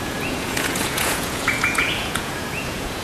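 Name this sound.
bird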